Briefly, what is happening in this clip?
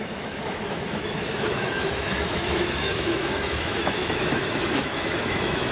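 Freight cars rolling past at close range: steady noise of steel wheels on rail with clatter from the trucks.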